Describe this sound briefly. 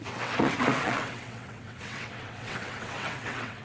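Metal clunks and knocks from a stainless-steel Follett ice cart and bin as the cart is handled, with nugget ice scraping and tumbling against the metal, over a steady machine hum.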